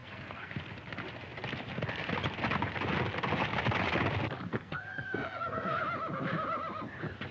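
Horses galloping, a dense clatter of hoofbeats that grows louder. About four and a half seconds in, a horse neighs: a long, shaking whinny that slowly falls in pitch.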